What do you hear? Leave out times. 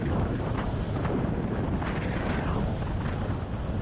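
Wind buffeting the microphone of a camera worn by a skier on the move, with skis hissing and scraping over wind-packed snow in short, repeated swishes.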